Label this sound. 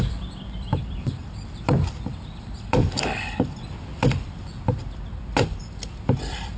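adze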